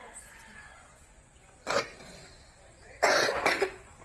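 Coughing: one short cough about two seconds in, then a longer, louder burst of coughing near the end.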